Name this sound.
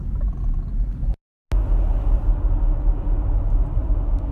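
car interior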